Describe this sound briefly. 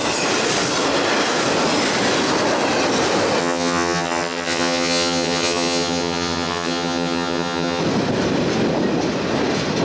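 Double-stack intermodal freight train passing close by, its container well cars rolling over the rails in a steady, dense rumble.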